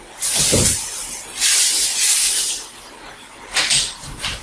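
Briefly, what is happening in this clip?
Brush cutter throttle handle being pushed and worked into its bar clamp by hand: a series of irregular scrapes and light knocks of plastic and metal.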